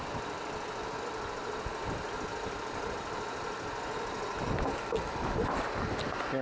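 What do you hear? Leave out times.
A steady background hum with a few level tones runs throughout, like a fan or distant machinery.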